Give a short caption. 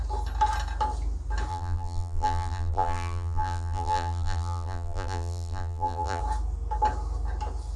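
A wooden spatula stirring and scraping cumin seeds around a ceramic-coated kadhai as they sauté in oil. It makes a run of irregular light scrapes and taps against the pan, over a low steady hum.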